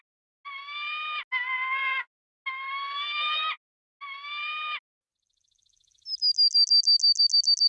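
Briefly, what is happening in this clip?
Common kestrel calling.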